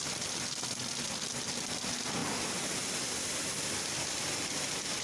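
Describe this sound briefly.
Automatic popcorn processing line running: a steady, dense rushing noise from the popping kettles and conveyors.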